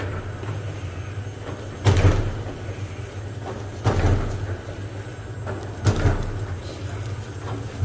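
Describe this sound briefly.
Bakpia filled-dough encrusting machine running.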